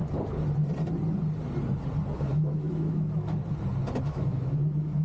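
A boat engine running steadily at speed, a constant drone with a rushing noise of wind and water over it.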